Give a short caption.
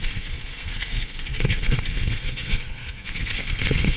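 Mountain bike riding fast down a rough gravel and rock trail: tyres crunching over the surface, the bike rattling, and knocks over bumps, with wind rumbling on the camera microphone.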